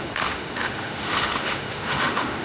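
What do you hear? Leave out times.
Model train running on the layout's track.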